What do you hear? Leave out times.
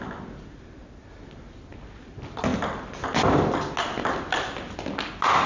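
Plastic table tennis ball struck back and forth in a rally.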